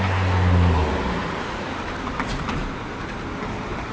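A motor vehicle's engine passing close by on the street, its low hum loudest about a second in and then fading into steady traffic noise.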